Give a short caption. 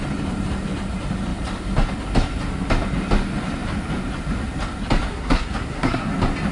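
Two BR Standard Class 5 steam locomotives working hard as they accelerate a train, with hissing steam and a run of sharp exhaust beats. The coaches follow, rolling by with their wheels clattering over the rail joints and pointwork.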